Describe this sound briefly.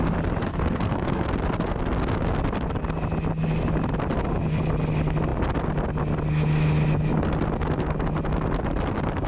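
Yamaha MT-09 Tracer's inline three-cylinder engine running at a steady cruise while riding, its hum shifting slightly in pitch, under heavy wind rush on the microphone.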